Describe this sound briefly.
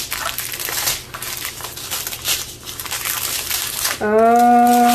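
Strip of small sealed plastic bags of diamond-painting drills crinkling as it is handled and unfolded.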